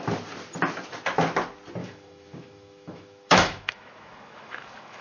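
Wooden door handled with a few knocks and rattles as someone goes through it, then slammed shut hard about three and a half seconds in, the loudest sound here.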